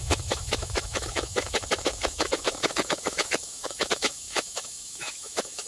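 Cleaver slicing a green pepper on a cutting board: quick, even knocks of the blade on the board, about five or six a second, thinning to a few scattered strokes after about three and a half seconds.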